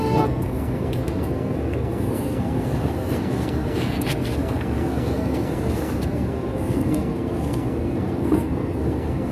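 Steady room noise in a small eatery: a continuous low hum with a few light clicks and clinks scattered through.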